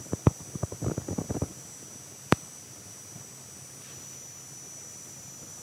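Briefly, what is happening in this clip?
Mostly quiet.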